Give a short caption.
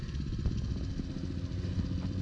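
A small motor running with a steady low drone.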